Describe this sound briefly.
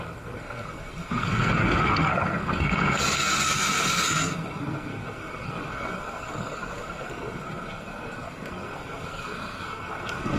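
Scuba diver breathing through a regulator underwater.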